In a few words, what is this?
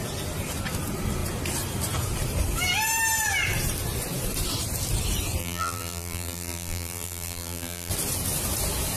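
peacock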